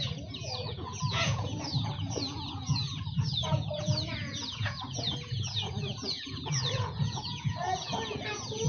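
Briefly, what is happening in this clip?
A flock of domestic hens and chicks feeding together: hens clucking while many chicks keep up a dense stream of high, short, falling peeps.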